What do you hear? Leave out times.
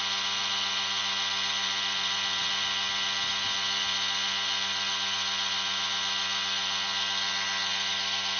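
Steady hum with a strong hiss from the air compressor that feeds the lacquer spray gun, running without change.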